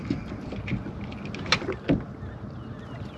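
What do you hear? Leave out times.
Irregular clicks and knocks of rod, reel and gear being handled in a small fishing boat while a trout is played.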